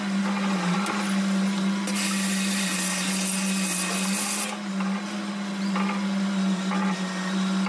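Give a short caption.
Pressure washer running with a steady motor hum while its water jet hisses against the inside of a top-load washing machine's tub.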